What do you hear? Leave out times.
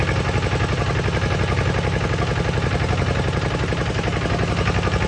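Single-cylinder diesel engine of a two-wheel walking tractor running steadily while it pulls a trailer along, a fast, even chugging.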